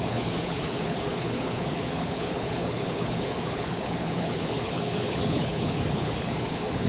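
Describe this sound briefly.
Steady rush of wind and sea water around a moving boat.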